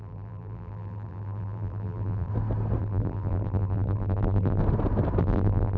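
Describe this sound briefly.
Dodge Aspen station wagon's 5.2-litre V8 at the exhaust, blipped in several short bursts.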